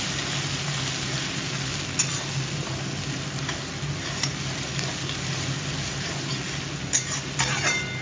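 Sliced onions sizzling as they fry in hot oil in a kadai, stirred with a steel spatula. The spatula scrapes and knocks against the pan now and then, with a few sharp knocks close together about six and a half to seven and a half seconds in.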